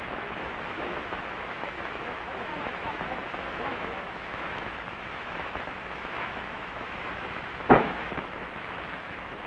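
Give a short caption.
Steady hiss of a worn old film soundtrack.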